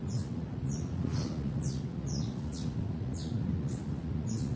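A run of about eight short, high chirps, each sliding down in pitch, coming about two a second over a low steady background hum.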